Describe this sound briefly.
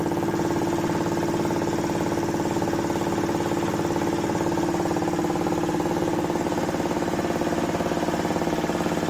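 Old 8 hp diesel engine of a rice mill running steadily.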